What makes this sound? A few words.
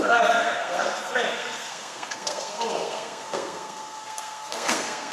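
cricket ball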